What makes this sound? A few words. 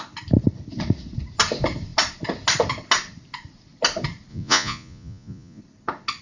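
squeaky toy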